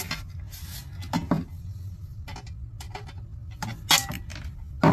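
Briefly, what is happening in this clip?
Clinks, rattles and knocks of a computer power supply being taken apart by hand: the sheet-steel case and its circuit board handled and set down on a wooden bench.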